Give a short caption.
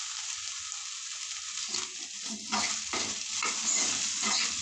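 Cauliflower florets frying in hot oil in a kadai, sizzling steadily.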